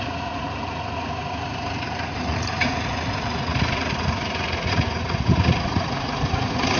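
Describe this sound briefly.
Sonalika tractor's diesel engine running under load as it tows a brick-laden trailer up a dirt ramp, growing louder as it draws close.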